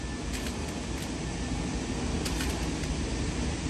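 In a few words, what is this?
rumble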